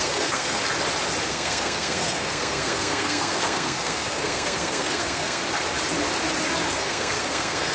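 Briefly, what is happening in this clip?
Steady rain falling on leafy foliage: an even hiss dotted with many small, sharp drop hits.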